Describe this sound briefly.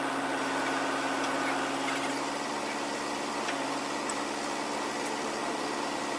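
Truck engine running steadily to power a truck-mounted UNIC loader crane.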